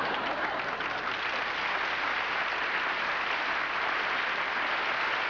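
Studio audience applauding, a steady dense clapping that holds at one level throughout.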